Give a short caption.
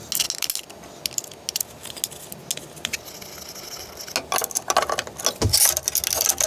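Small steel machine screws and washers clinking and rattling as they are handled and fitted onto a 3D-printed plastic plate: bunches of sharp little clicks.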